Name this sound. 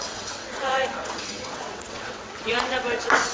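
voices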